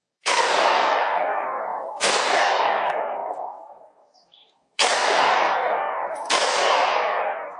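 Five 9mm pistol shots from a Palmetto State Armory Micro Dagger, fired at an uneven pace about one and a half to two and a half seconds apart. Each shot rings out and fades slowly over a second or two.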